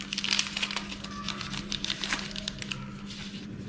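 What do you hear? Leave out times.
Clear plastic packets of drone propellers crinkling and crackling as they are handled and laid out, in irregular bursts, over a steady low hum.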